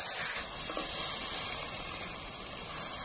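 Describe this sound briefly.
Chicken pieces sizzling in a metal kadai over a wood fire.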